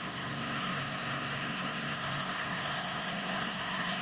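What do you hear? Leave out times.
Home-built 220 lb thrust turbine jet engine being air-started: a few clicks.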